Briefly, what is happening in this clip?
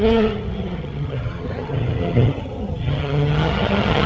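Renault Clio rally car's engine revving hard and driving away, its pitch rising and falling several times through gear changes.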